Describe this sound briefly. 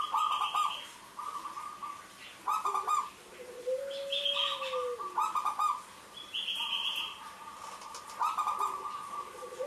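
Zebra doves (local perkutut), male and female, cooing back and forth in short repeated phrases.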